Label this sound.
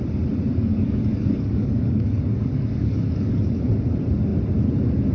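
car wash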